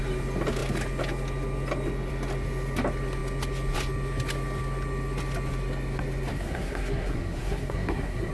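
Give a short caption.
Steady electrical hum with a few thin whining tones above it, inside a parked Antonov An-24 whose propellers are stopped, broken by scattered light clicks.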